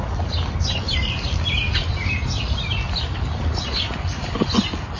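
Small birds chirping and calling repeatedly outdoors over a steady low rumble, with a brief short sound about four and a half seconds in.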